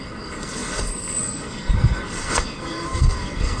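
Handling noise from a hand-held camera being turned: a few soft low bumps from about two seconds in and one sharp click, over a quiet outdoor background. A faint high whistle falls in pitch about a second in.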